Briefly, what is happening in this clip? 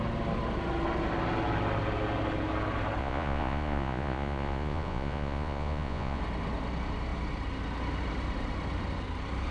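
Triumph Tiger 800's three-cylinder engine at low speed in slow traffic, its pitch wavering up and down with the throttle over the noise of the surrounding vehicles.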